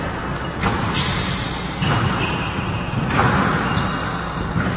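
Squash rally: the ball cracking off rackets and court walls, four sharp hits spaced a little over a second apart, with court shoes squeaking on the floor between them.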